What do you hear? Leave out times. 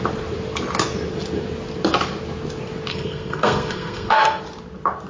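Steel spoon stirring a sticky beaten-rice and jaggery-syrup mixture in a stainless steel bowl, scraping and clinking against the bowl.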